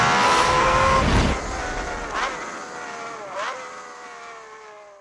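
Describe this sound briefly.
Racing car engine at high revs, its pitch climbing and dropping sharply at several gear changes.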